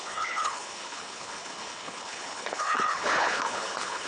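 A bird calling twice, with short calls that hold their pitch and dip at the end: one about half a second in, the other about three seconds in. A few sharp clicks and a brief rustle come around the second call.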